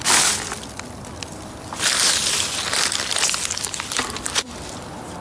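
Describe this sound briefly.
Clear plastic bags and wrapping crinkling and rustling in irregular bursts as hands dig through packaged and loose produce.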